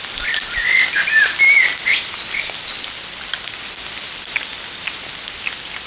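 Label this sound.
bird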